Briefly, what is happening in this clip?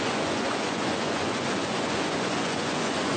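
A creek's water rushing over small rapids: a steady, even rush.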